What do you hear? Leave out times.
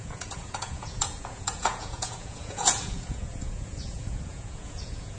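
A plate and watermelon slices being shifted on a steel tray: a run of light clicks and knocks.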